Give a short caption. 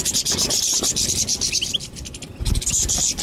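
European goldfinch singing.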